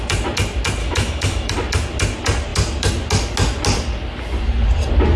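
Small hammer lightly tapping a pin punch at an even pace, about three to four taps a second, to drive out a pin in a Crescent Model 60 shotgun's lock work. The taps stop about four seconds in.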